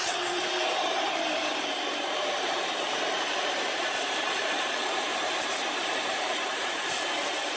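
Abrasive chop saw spinning up with a rising whine, then its cut-off wheel grinding steadily through 1/4 inch wall, 4x3 inch rectangular steel tubing.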